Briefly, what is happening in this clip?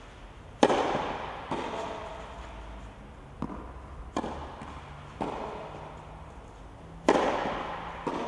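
Tennis ball struck by rackets and bouncing on a clay court during a rally.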